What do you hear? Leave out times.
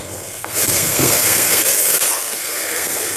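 Steam iron releasing steam onto a wool jacket with a hiss in two spells.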